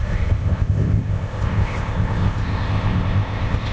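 Wind buffeting the microphone: a steady, heavy low rumble.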